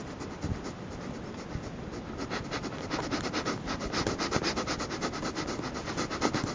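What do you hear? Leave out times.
A cat's claws scratching and pawing at a fabric bedspread.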